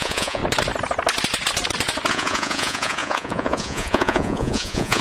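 Automatic gunfire: rapid strings of shots following one another with barely a break.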